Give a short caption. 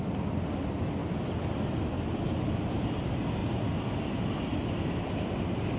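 Steady low rumble of wind and distant city noise at a high open rooftop.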